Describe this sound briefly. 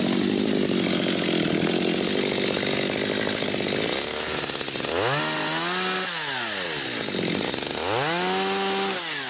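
Stihl chainsaw running and cutting wood.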